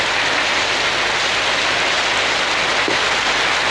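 Steady hiss of an old film soundtrack in a pause between lines, with one faint click about three seconds in.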